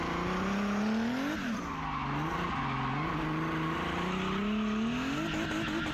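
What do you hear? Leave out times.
Turbocharged BMW E36 with an M50 stroker straight-six, driven hard while drifting.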